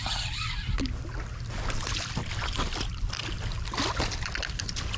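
A hooked fish splashing and thrashing at the water's surface as it is reeled in close to the bank, over a steady rumble of wind on the microphone and scattered clicks from handling the rod and reel.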